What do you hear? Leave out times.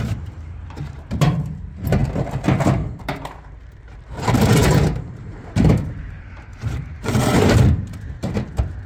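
Hollow concrete blocks being picked up and set down against each other while they are loaded onto a truck bed.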